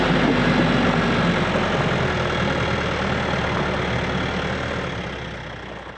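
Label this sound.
tractor engine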